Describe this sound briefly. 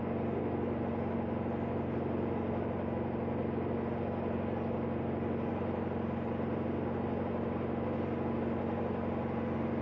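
Steady mechanical hum with a constant low tone, running unchanged like a motor.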